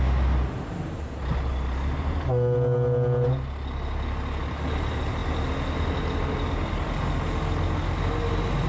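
Truck's diesel engine running, with a horn sounding once for about a second, about two and a half seconds in.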